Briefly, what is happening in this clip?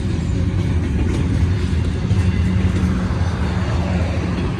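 Double-stack intermodal train of loaded well cars rolling past at close range: a loud, steady rumble of steel wheels on rail.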